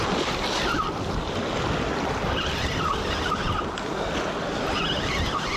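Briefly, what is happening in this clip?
Wind buffeting the microphone, heavy and unbroken, over the wash of sea water against the jetty rocks.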